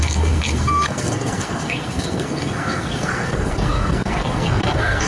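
Small birds chirping in short rising and falling calls, with scattered clicks and the rustle of a woven plastic sack being spread out on the grass. A low steady hum cuts off about a second in.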